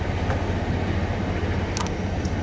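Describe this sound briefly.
Vehicle engine idling with a steady low hum, under the rolling noise of the tail end of a freight train of tank cars passing the crossing.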